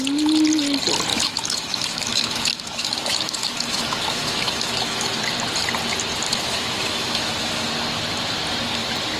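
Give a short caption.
Water trickling and splashing down a tiered driftwood-style garden fountain into its basin, a steady patter.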